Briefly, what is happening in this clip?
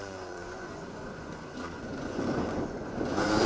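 Enduro dirt bike engine under hard riding, its pitch climbing and dropping a couple of times through the throttle and gears.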